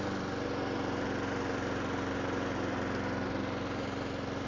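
Honda GCV160 single-cylinder engine on a walk-behind lawn mower, running at a steady speed with an even, unchanging hum.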